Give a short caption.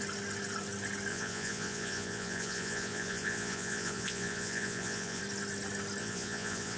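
Aquarium pump humming steadily under the continuous bubbling and fizz of water from an air stone.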